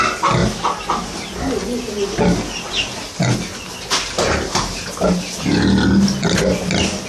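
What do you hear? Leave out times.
Pigs grunting in a pen: many short, uneven grunts one after another.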